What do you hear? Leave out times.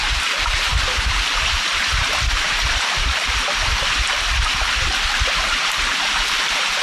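A small forest stream running steadily.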